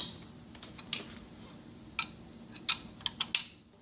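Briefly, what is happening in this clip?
Wrench tightening the gland-plate bolts of a pump's mechanical seal to torque: a long run of rapid, irregular metallic clicks, over a steady low hum.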